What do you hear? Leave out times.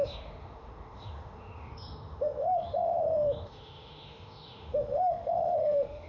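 Spotted dove cooing.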